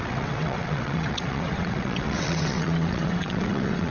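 Shallow river running steadily over stones, with a faint low hum underneath and a few faint clicks.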